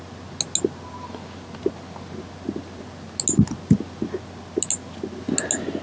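Computer mouse clicking four times, each a quick pair of clicks as the button is pressed and released, with a couple of soft low thumps about three seconds in.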